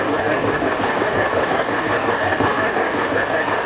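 John Deere two-cylinder tractor engine running at a steady, even beat, heard on an old film soundtrack.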